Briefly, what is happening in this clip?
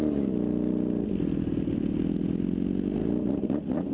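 Snowmobile engine running as the sled is ridden, its pitch rising and falling again and again with the throttle.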